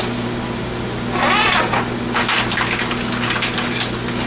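Plastic zip-top bag with a pork tenderloin and marinade inside rustling and crinkling as it is handled, with a few faint clicks, over a steady low hum.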